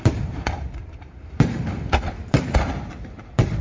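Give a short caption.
Fireworks display.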